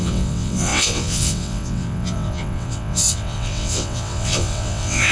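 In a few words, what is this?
hand tools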